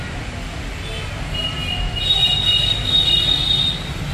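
Street traffic noise, a steady low rumble, with a high thin squeal from about one and a half seconds in to about four seconds.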